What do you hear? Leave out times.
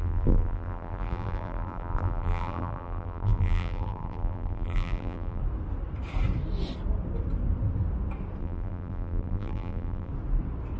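Outdoor city ambience: a steady low rumble of traffic, with indistinct voices now and then and scattered light clicks.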